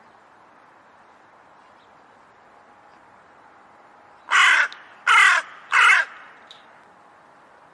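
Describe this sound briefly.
Hooded crow cawing: seven loud, harsh caws in short runs of two, three and two.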